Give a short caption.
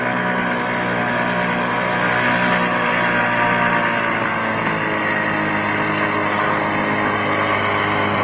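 Paramotor's small engine and propeller running overhead.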